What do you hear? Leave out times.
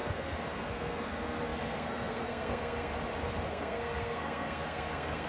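Peterbilt semi truck's diesel engine pulling steadily at highway speed, heard from an alongside car over steady tyre and wind noise.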